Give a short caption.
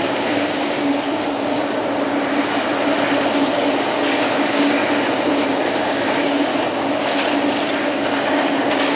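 CAT Lexion combine harvesting corn: its engine and threshing machinery give a steady drone with a few held hums.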